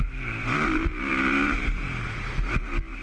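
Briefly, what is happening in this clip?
KTM 450 SX-F motocross bike's single-cylinder four-stroke engine being ridden hard, revving up and dropping back again and again as the rider works the throttle and gears.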